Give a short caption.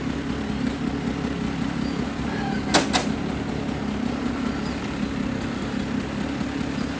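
A steady low mechanical hum.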